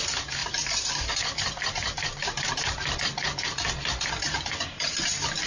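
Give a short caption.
Wire balloon whisk beating a thin batter in a metal bowl, the wires ticking rapidly and rhythmically against the bowl.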